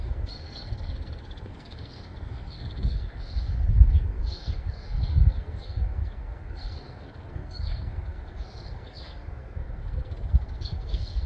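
Spring birdsong: several small birds singing and calling in short, high, overlapping phrases. Gusts of wind rumble on the microphone now and then, and these are the loudest moments.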